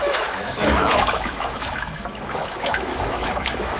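Water splashing and trickling in a glass tank as a person dunks her face into it and lifts it out, water streaming off her face and hair.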